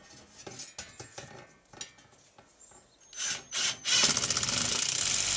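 Cordless drill pre-drilling a pilot hole through the wall into a wood stud: light clicks and knocks as the bracket is held in place, two short trigger blips about three seconds in, then steady loud drilling with a fast buzzing rhythm.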